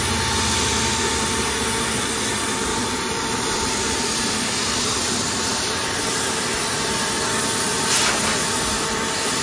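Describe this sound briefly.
Bosch HVLP paint sprayer running: the turbine in its base unit gives a steady rushing whine as paint is sprayed from the gun.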